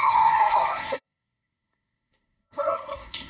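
A pug whining while it is being bathed: one long cry, falling slowly in pitch, for about a second and a half. After a short silence comes a shorter, quieter whine near the end.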